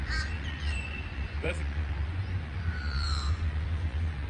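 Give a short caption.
Birds calling on and off in short chirping, sliding notes over a steady low rumble.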